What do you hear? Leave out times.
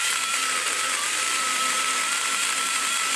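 Die grinder running at a steady high whine, a large carbide burr hogging metal out of the exhaust port of an aluminum LT-1 cylinder head.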